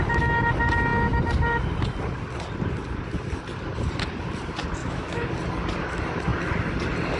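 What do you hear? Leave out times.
Road traffic.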